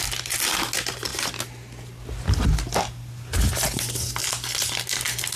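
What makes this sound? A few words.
card pack wrapper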